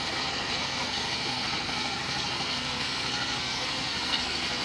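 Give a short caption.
Large timber band saw and its drive machinery running steadily, a continuous mechanical drone.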